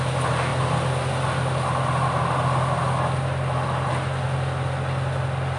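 Steady low mechanical hum, like a running motor, under faint background noise.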